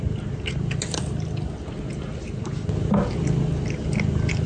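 A cat crunching a hard dental treat (a Greenies treat) taken from a hand: a series of crisp crunches, the loudest about three seconds in and another near the end.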